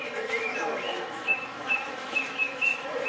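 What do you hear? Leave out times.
Birds chirping in short, repeated calls over a low background murmur of room noise.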